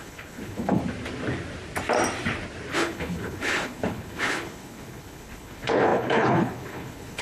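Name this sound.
water tank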